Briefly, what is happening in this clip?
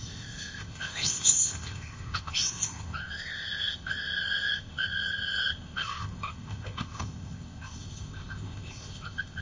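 Baby macaque crying.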